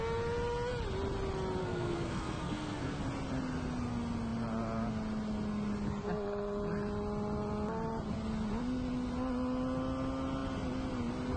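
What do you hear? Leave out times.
Kawasaki ZX6R inline-four sportbike engine with a full Two Brothers exhaust, heard from on the bike, revving hard through the gears: the pitch climbs and drops back at each upshift.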